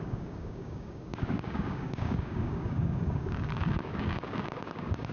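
Aerial firework shells bursting in a rapid barrage: many sharp cracks over a continuous low rumble of booms, with a short lull about half a second in.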